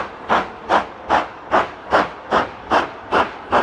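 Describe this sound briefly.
Steam locomotive hauling a passenger train.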